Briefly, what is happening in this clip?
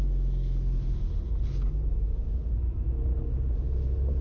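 Car engine and road noise heard from inside the cabin while driving: a steady low drone with a hum of engine tones.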